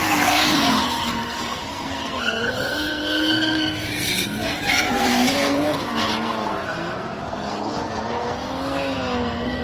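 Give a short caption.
Drift cars' engines revving hard, pitch swinging up and down with throttle and gear changes, with tyres screeching as the cars slide sideways.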